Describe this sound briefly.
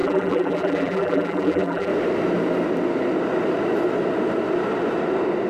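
Subway train running through the station.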